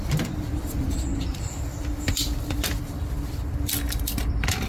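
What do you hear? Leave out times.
A few sharp, separate clicks and light rattles.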